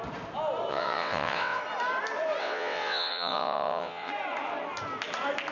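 Basketball bouncing and thudding on a gym floor, with several sharp knocks near the end, among spectators' shouting and chatter that echoes in the large hall.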